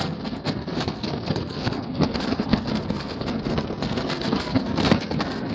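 Wind buffeting a microphone exposed on top of a load carried at highway speed, a loud, gusting rush over a low rumble of road travel.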